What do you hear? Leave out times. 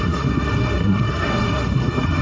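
Steady engine and road rumble heard from inside a moving bus.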